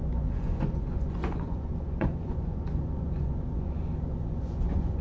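Steady low room hum with a few faint, light clicks scattered through it.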